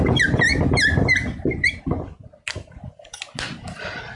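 Dry-erase marker squeaking across a whiteboard in a quick run of short strokes as a word is written. It is followed by a few faint taps and one sharp click about three and a half seconds in.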